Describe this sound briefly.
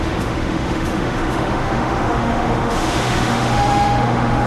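Steady low machine hum of a factory hall, with a few constant tones under it.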